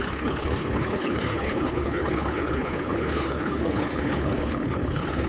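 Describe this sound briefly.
Antique farm tractor engine running steadily at a low, even speed.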